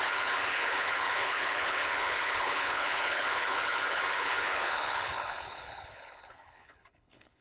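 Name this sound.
hammer drill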